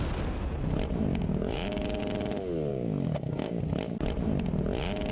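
A sudden loud rush of noise, then a motorcycle engine revving up, holding and dropping back twice, with sharp clicks in between.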